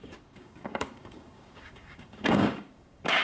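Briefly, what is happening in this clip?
3D-printed plastic canopy being handled and seated on the model aircraft's fuselage: scattered light plastic clicks and knocks.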